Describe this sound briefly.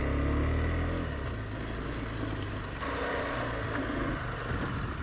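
Motorcycle engine running at low speed on a rough gravel track, its low note rising and falling as the rider works the throttle, over a steady rush of noise.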